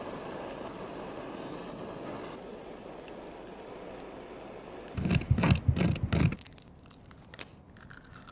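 Kitchen food sounds: a steady hiss for about five seconds, then a second and a half of loud crunching. After that comes lighter crackling as the papery skin of a garlic clove is peeled.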